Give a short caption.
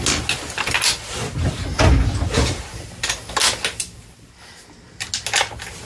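Hand tools being handled: scattered sharp clicks and knocks.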